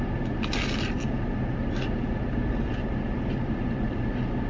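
Steady low rumble of a car cabin with the vehicle running, and a short wet licking sound about a second in as a soft-serve ice cream cone is licked, followed by a couple of faint clicks.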